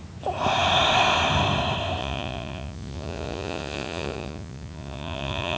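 A woman's slow, quiet breathing: a long breath starting about half a second in, a fainter one around the middle, and another beginning near the end.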